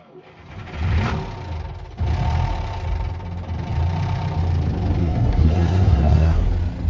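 A car engine running and revving, with its pitch rising and falling. It gets suddenly louder about two seconds in.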